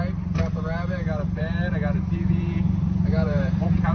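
A box truck's engine idling steadily, with faint voices over it.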